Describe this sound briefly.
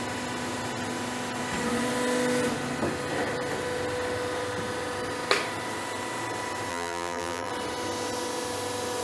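Hydraulic baling press's electric motor and pump running with a steady whine.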